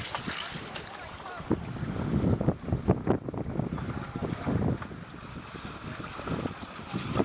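Gusty wind buffeting the microphone, with small waves washing against the rocks, in uneven surges.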